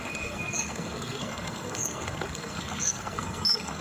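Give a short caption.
White-rumped shama (Medan murai batu) singing.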